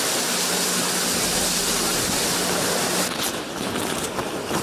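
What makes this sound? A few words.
rain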